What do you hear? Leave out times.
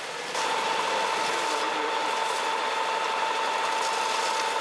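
Fire engine running steadily at the scene, a constant engine and pump noise.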